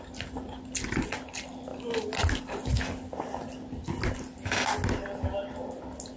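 Metal fork clinking and scraping in a food container as a boy eats, a scattered string of short clicks, with some chewing; a faint steady hum runs underneath.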